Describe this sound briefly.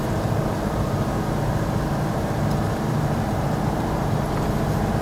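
Steady low outdoor background rumble.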